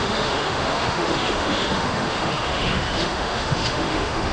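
Birds chirping, many short calls scattered throughout, over a steady rushing background noise.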